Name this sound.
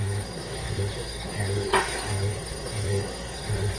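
machine hum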